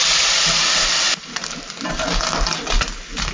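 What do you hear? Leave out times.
Venison pieces sizzling loudly as they fry in butter in a pan, with a couple of clicks from stirring.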